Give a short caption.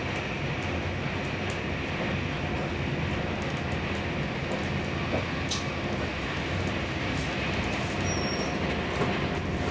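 Passenger train running steadily, heard from inside the carriage: a continuous rumble of the wheels on the rails, with a few sharp clicks.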